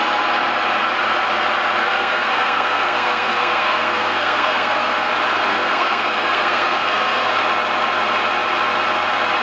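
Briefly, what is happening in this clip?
Large three-phase metal lathe running at full speed, its cutting tool turning down a hardened steel bearing and throwing sparks. The cutting and machine noise is loud and steady.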